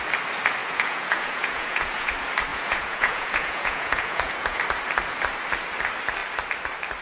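Concert audience applauding, many hands clapping in a dense, irregular patter that slowly fades toward the end.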